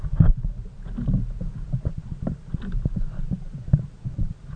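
Small wooden fishing boat rocking at sea: a steady low rumble of water against the hull, with irregular knocks and thumps.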